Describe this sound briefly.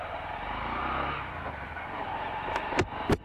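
Motorcycle pulling away and riding along a street. A few light clicks and knocks come first.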